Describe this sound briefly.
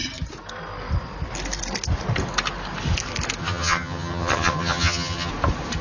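Metal latch and handle of a stainless-steel walk-in cooler door clicking and clattering as the door is pulled open.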